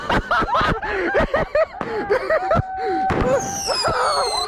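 New Year's firecrackers cracking in quick succession amid people shouting and laughing. Near the end come several falling high whistles.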